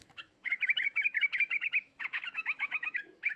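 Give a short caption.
A young yellow-vented bulbul singing in bursts of quick, rapid-fire notes.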